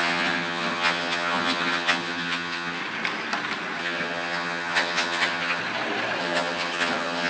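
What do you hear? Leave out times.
Model diesel locomotive and passenger cars running on track: a faint steady motor and gear whir with irregular clicking of the wheels over the rail joints.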